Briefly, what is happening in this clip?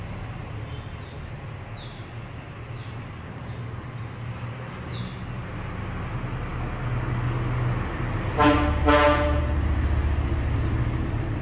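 Steady road-traffic rumble.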